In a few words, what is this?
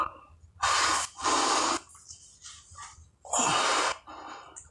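breathing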